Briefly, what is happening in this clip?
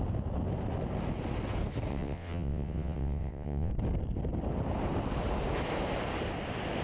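Wind rushing over a paraglider pilot's camera microphone during acrobatic flight.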